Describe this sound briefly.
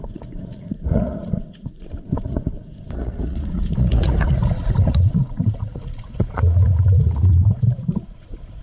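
Water noise around a free diver's camera: a fainter steady underwater hiss.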